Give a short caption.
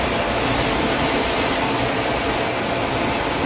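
Carpet extraction machine running steadily: a loud rush of vacuum suction with a steady high whine. A few brief louder rushes of higher-pitched noise break in now and then.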